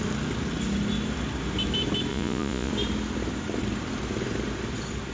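Delivery truck's engine running steadily while driving, heard from inside the cab, with street traffic around it.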